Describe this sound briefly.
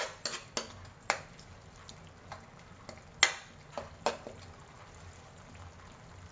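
Metal spatula scraping and tapping against a metal wok as alugbati (Malabar spinach) leaves are stirred in a little soy sauce, with a faint sizzle underneath.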